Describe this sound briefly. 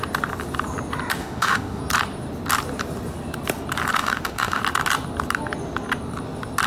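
Plastic 3x3 Rubik's cube being turned by hand: quick runs of clicking and scraping as the layers snap round, with short pauses between runs of turns.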